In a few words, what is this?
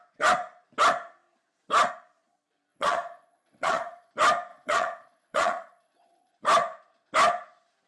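dog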